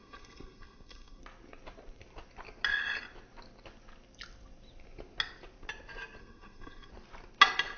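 Eating sounds: chewing of stroganoff, rice and crunchy shoestring potato sticks, with a metal spoon scraping and clinking against a glass baking dish. The sharpest, loudest clink comes near the end.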